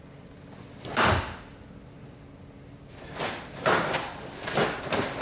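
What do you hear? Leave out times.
Karate gi snapping with fast hand techniques during a kata.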